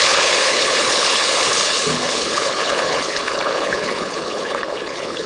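Hot water poured from a kettle into a pot of rice just fried in butter and oil, hissing as it meets the hot pot. The hiss is loudest at first and fades steadily as the pot cools.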